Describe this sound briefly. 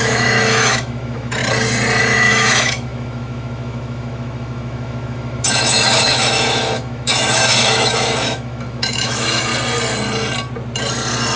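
RBG-712 lawn mower blade sharpener grinding a steel mower blade.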